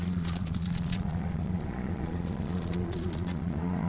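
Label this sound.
engine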